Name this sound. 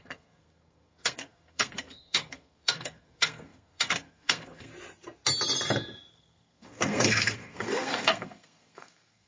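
starter solenoid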